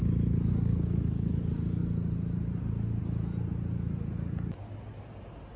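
Ford Mustang V8 in a converted MG Midget, running steadily at low revs as the car rolls past. The deep engine note cuts off suddenly about four and a half seconds in.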